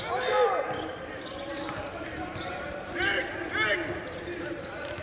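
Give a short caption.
Basketball being dribbled on a hardwood court during live play, with a few short sneaker squeaks on the floor.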